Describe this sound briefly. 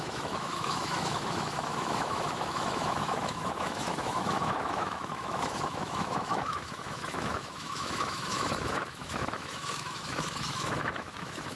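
Motorcycle engine running as the bike rides along a rough dirt track.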